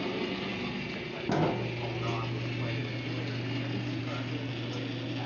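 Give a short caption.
Electric countertop rotisserie oven.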